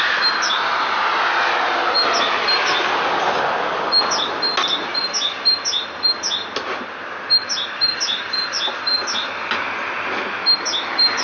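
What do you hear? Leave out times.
A small bird chirping in quick, evenly spaced high notes, in several bouts, over a steady rushing background with slow falling sweeps.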